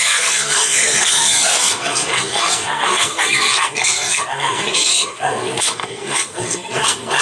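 A pen of young pigs squealing and jostling at a concrete feed trough at feeding time, with scattered short knocks among them.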